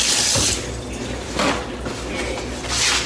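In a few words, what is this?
faucet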